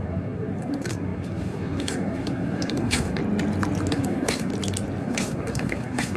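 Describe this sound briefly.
Slime being handled by hand, with three textures in turn. First a steady, dense crackling rustle as a hand pushes through clear gel beads and plastic film in blue slime.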